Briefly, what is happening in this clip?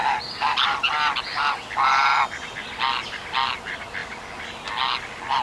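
Geese honking.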